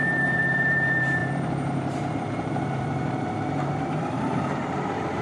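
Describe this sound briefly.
A fire engine's engine running, with two short steady high tones early on.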